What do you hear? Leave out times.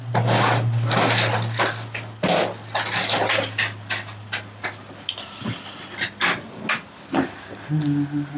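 Scattered clicks, knocks and rustling of objects being handled and moved about, consistent with a laptop charger being fetched and sorted out.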